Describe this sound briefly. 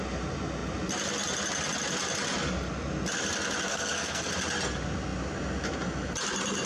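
Komatsu PC78US mini excavator's engine running under load while its Everdigm EHB06 hydraulic breaker chisel hammers on rock.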